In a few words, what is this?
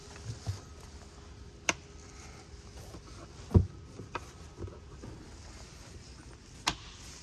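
air filter housing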